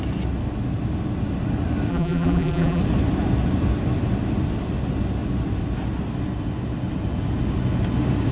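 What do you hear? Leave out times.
Boeing 757-300 cabin noise during the climb after take-off: a steady low rush of engines and airflow, heard from inside the cabin behind the wing.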